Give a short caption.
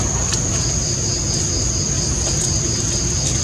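A dry leaf crackling a few times as an infant macaque paws at it, over a steady high insect drone with a pulsing chirp and a low rumble.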